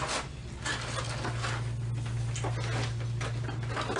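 Cardboard pizza box being handled and its lid opened: scattered rustles and light taps, with a louder scrape or flap about four seconds in, over a steady low hum.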